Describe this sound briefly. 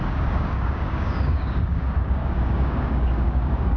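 Steady road-traffic noise from cars driving past on a multi-lane road.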